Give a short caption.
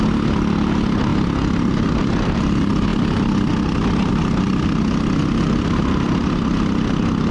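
Briggs & Stratton four-stroke kart engine running hard at high revs, its pitch wavering slightly up and down without a break.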